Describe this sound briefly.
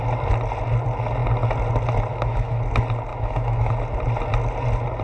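Wind and ride noise on a handlebar-mounted GoPro Hero 4 on a moving bicycle: a loud, steady low rumble with frequent small clicks and knocks from the bike's vibration.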